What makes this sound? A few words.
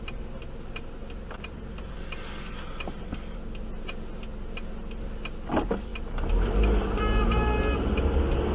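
car horn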